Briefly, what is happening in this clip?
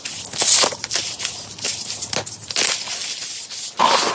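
Dyed pasted gym chalk blocks crushed and crumbled in bare hands: irregular dry crunching and crackling as the blocks break apart, with loose chalk powder rustling between the fingers.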